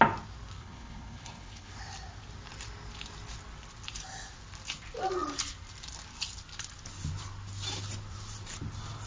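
Hand mixing and kneading flour into a soft butter-and-oil cookie dough in a glass bowl: faint, irregular squishing and rustling, with one sharp click just after the start.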